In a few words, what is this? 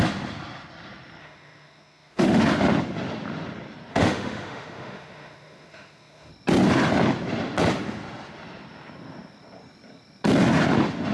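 fireworks cake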